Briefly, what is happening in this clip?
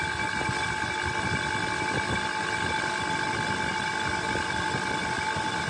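Belt-driven grinding wheel grinding the face of a spinning truck flywheel on a resurfacing machine: a steady grinding noise with several held tones.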